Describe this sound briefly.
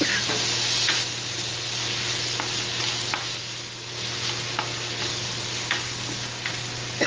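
Onion, tomato and spice masala sizzling in a stainless steel pan as a spatula stirs and scrapes through it.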